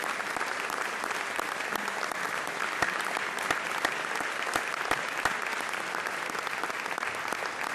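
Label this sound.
applause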